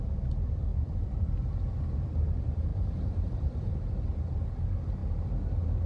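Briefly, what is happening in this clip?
Inside a moving car: a steady low rumble of engine and road noise.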